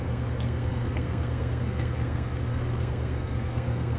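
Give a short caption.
Scattered metal clicks and clinks from a brake-line flaring tool being worked and handled on a brake line held in a bench vise, over a steady low hum.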